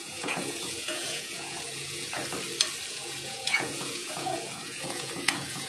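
Chopped cluster beans sizzling in hot oil in a kadai as a metal spoon stirs them, the spoon clicking and scraping against the pan several times.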